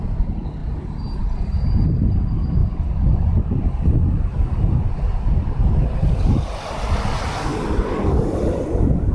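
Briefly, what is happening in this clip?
Wind buffeting the phone's microphone, a rough, heavy low rumble.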